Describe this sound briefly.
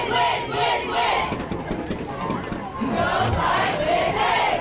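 Cheerleaders shouting a chant in unison.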